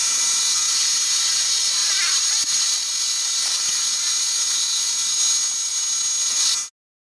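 Metal lathe turning, its boring bar cutting inside the bore of a spinning metal bar: a steady high whine over hiss. It cuts off suddenly about six and a half seconds in.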